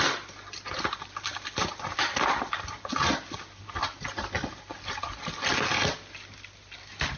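A parcel being opened by hand: irregular tearing, scraping and rustling of packaging in a string of short, sharp noisy bursts.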